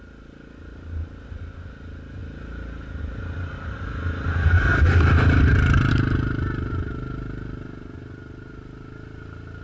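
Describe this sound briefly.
A motor vehicle passing by, heard from ground level.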